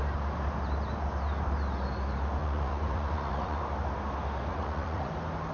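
A steady low rumble that fades out about five seconds in, with a few faint high bird chirps over it.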